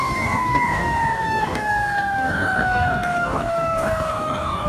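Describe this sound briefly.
Fire engine siren wailing in long glides, falling slowly from high to low and winding back up several times.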